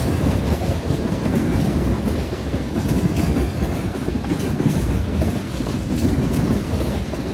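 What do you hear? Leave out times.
A freight train's tank cars and loaded flatcars rolling past close by: a steady, loud rumble of steel wheels on rail with continual clickety-clack as the wheels cross the track joints.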